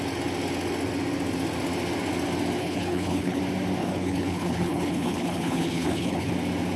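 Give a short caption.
Scania 164L 580's V8 diesel engine idling steadily, the truck standing still with its trailer loaded with iron ore.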